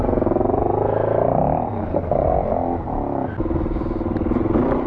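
Dirt bike engine running close by and being revved, its pitch rising and falling for the first few seconds, then holding steadier.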